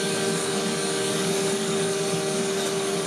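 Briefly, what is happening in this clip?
Vacuum paver-laying machine running steadily: a constant engine drone with a steady humming tone over it.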